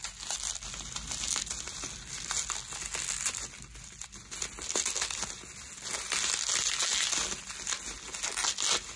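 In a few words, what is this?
plastic wrapping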